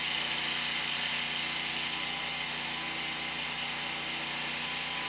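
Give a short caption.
Hydro-jetter engine and high-pressure pump running steadily.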